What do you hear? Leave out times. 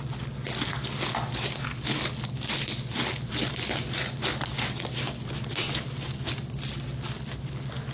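Hands squishing, poking and stretching a glittery slime made with instant snow: a run of sticky crackles, pops and squelches.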